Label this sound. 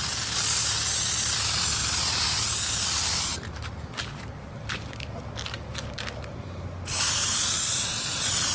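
spray can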